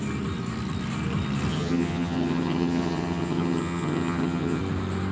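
Stunt cars' engines revving and running, the pitch rising and falling repeatedly as the cars are driven around the arena.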